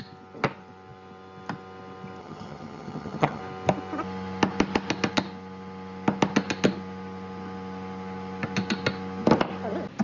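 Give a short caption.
Short groups of quick knocks and taps.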